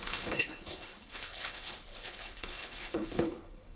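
Plastic wrapping and paper rustling as a product manual is taken out of its packet, with a sharp metallic clink about half a second in. The handling stops about three and a half seconds in.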